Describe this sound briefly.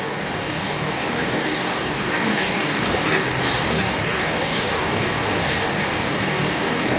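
Outdoor city street ambience.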